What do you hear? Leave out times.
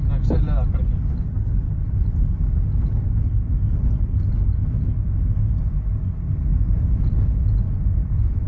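Steady low rumble of a car driving, heard from inside the cabin, with a few sharp clicks or knocks now and then.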